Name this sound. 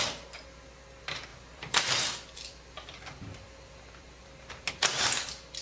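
impact wrench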